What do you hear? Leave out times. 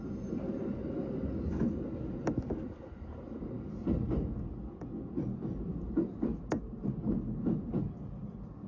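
E127 series electric train running along the line, heard from inside the front of the car: a continuous low running rumble that swells and eases, with many sharp clicks from the wheels going over the track.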